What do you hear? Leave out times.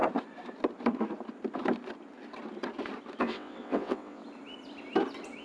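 Scattered light knocks, taps and rubbing from an RV rooftop air conditioner's drain pan and sheet-metal cover being handled and fitted back into the unit.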